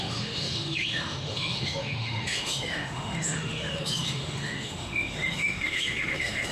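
Koak-kaok (helmeted friarbird) calling: short sharp chirps and squawky notes, with a quick run of repeated notes about five and a half to six and a half seconds in.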